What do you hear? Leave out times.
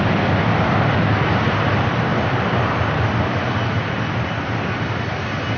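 Boeing 727's three Pratt & Whitney JT8D low-bypass turbofans at takeoff thrust during the takeoff roll: a continuous jet noise that fades steadily as the jet moves away down the runway.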